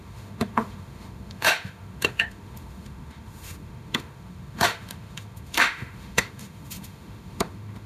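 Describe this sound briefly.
A homemade competition-style chopper with a blade of 5 mm high-carbon steel chopping sticks and branches on a half-rotten wooden chopping block. About fifteen sharp, irregularly spaced chops.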